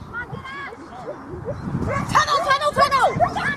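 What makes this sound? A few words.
dog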